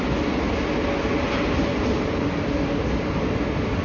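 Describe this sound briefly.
Buenos Aires Subte Line E subway train running, heard from aboard: a steady rumble of wheels on rail with a steady motor hum and a few faint clicks.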